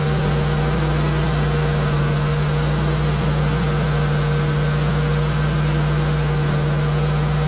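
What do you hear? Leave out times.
The gasoline engine of a Wood-Mizer LX150 portable bandsaw sawmill running.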